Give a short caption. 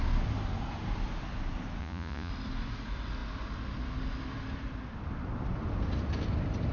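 Big-rig tractor-trailer trucks driving past one after another, their diesel engines running along with tyre and road noise.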